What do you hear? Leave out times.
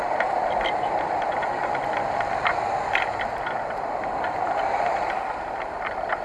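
Bicycle being ridden: a steady rushing of wind and tyres.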